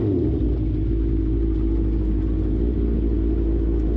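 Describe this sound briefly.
Honda CBR650R's inline-four engine heard from the rider's seat.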